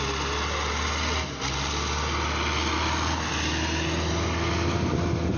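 Belarus 510 tractor's four-cylinder diesel engine running steadily under heavy load as it hauls a fully loaded trolley. The sound dips briefly about one and a half seconds in, and the engine note wavers in pitch near the end.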